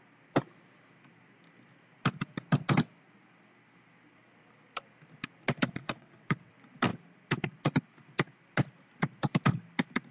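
Typing on a computer keyboard: sharp key clicks in uneven runs, a short flurry about two seconds in, then a longer stretch of frequent keystrokes through the second half.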